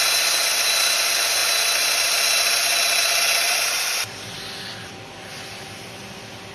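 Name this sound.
domino joiner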